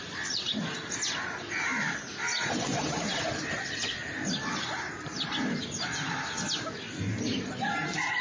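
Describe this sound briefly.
Aviary bird sounds: many short chirps and calls.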